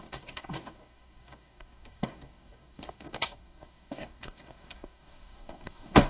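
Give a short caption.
Irregular clicks, taps and knocks of hard plastic being handled as ink cartridges are fitted into a Lexmark X5495 inkjet printer.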